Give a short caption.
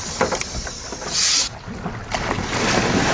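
Wind and water sloshing around a dive boat.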